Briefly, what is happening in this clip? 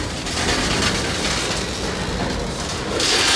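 Freight cars rolling past close by: a steady rumble and clatter of steel wheels on rail.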